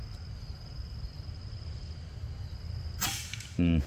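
A Naga Runting air rifle firing a single pellet shot about three seconds in: one sharp crack with a short ring after it. About half a second later comes a brief, louder low-pitched sound.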